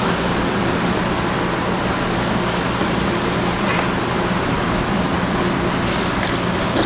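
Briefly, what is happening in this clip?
A steady low machine hum over a constant background rush.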